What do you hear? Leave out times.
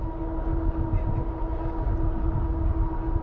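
Wind rumble and road noise from riding an electric bike on a street, with a steady whine throughout.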